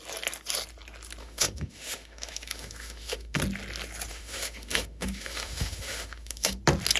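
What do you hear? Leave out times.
Hands squeezing, kneading and stretching glossy slime mixed with clay and glitter, with irregular sticky squelches and sharp pops as air pockets burst. A faint steady low hum lies underneath.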